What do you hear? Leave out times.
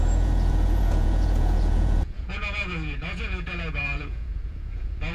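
City bus engines idling amid street noise at a crowded stop.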